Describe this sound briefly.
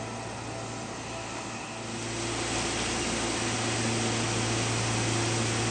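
Seibu electric commuter train in a station.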